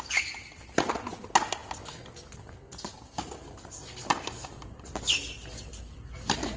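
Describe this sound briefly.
A frontenis rally.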